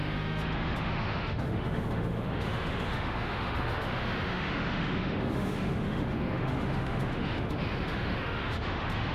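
Sport motorcycle riding at speed on an open road: steady engine drone mixed with heavy wind rush on the onboard camera's microphone.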